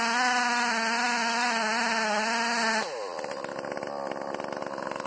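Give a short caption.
Two-stroke chainsaw cutting into a large tree trunk.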